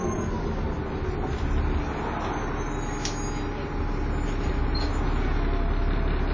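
Dennis Trident 2 double-decker bus under way, heard from inside on the upper deck: a steady engine and road drone with a faint whine running over it, the 'hoover' sound of these buses.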